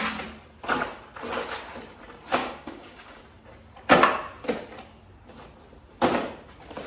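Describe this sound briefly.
Cardboard boxes being handled on a table: a box is closed and set down onto a stack, giving several knocks and thuds with cardboard rustling between them.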